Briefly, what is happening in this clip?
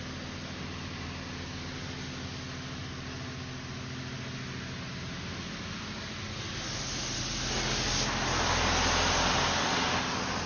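A WashWorld Razor touchless car wash running, heard from inside the car: a steady low machine hum.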